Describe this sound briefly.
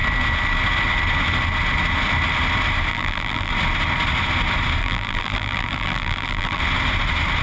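Heavy wind rush over an onboard camera on a Zero S ZF9 electric motorcycle at racing speed, with the thin whine of its electric motor slowly drifting lower in pitch.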